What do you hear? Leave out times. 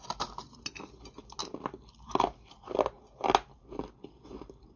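A person biting and chewing crunchy balls of Georgia White kaolin clay close to the microphone: a run of dry, irregular crunches.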